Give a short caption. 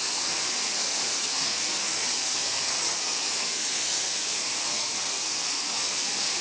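Small river waterfall in flood after a typhoon, its swollen muddy torrent pouring over the drop into a churning plunge pool. It makes a loud, steady rush of falling water that does not change.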